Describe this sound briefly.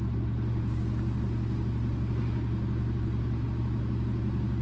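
Orion VII city bus heard from inside while riding: a steady engine and drivetrain drone over a low road rumble.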